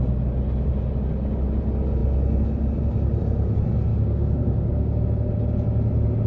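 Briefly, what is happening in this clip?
Volvo 8700LE B7RLE city bus with its six-cylinder diesel running steadily.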